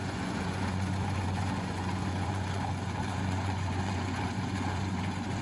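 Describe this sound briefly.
Kubota crawler rice combine harvester running steadily while it cuts and threshes rice: a continuous diesel engine drone under load with the mechanical clatter of the working header and thresher.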